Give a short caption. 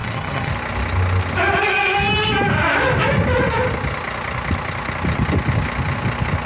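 Scania 380 hooklift truck's diesel engine running while its hydraulic hook arm tips the container.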